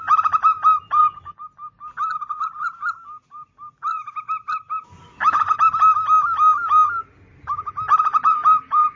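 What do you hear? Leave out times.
Female zebra dove calling: phrase after phrase of rapid, staccato cooing notes run together into trills, with brief pauses between phrases.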